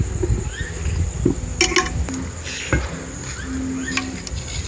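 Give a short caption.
Steady high drone of insects, with scattered clicks and knocks of glassware and watermelon chunks being handled.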